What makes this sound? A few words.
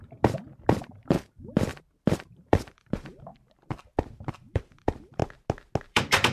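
knocks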